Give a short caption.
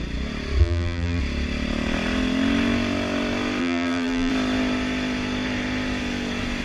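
Dirt bike engine running while the bike is ridden along a trail, its pitch climbing and dropping with the throttle.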